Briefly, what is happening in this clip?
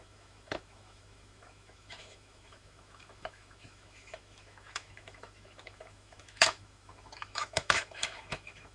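Funko Pop cardboard box and its packaging handled as the vinyl figure is taken out.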